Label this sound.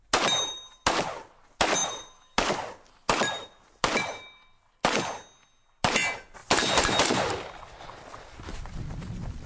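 gunshots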